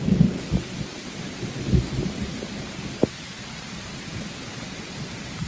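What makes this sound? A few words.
elk bugle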